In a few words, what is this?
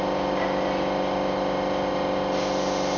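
laminating machine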